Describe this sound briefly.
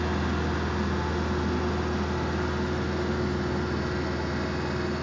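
Small fishing boat's engine running steadily under way, a constant deep hum, over the rush of water along the hull and wake.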